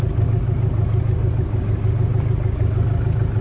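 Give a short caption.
A fishing boat's engine running steadily, a low, even rumble with a constant hum above it.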